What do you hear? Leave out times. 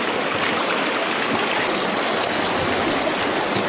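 Shallow river rushing over a stony bed.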